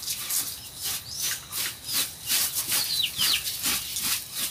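A broom sweeping a bare dirt floor in quick, even strokes, faint swishes about two to three a second. A few short, high chirps from a bird come in about a second in and again past the middle.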